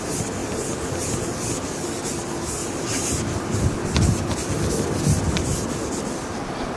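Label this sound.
chalkboard eraser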